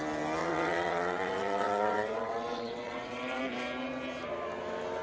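A MotoGP racing motorcycle's 1000 cc four-stroke engine at high revs as it accelerates past, its note climbing for about two seconds and then falling away as it goes by.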